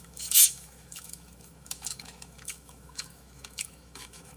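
A plastic bottle of fizzy drink twisted open, giving one short, loud hiss about half a second in. Throughout, chewing and eating with small wet mouth clicks.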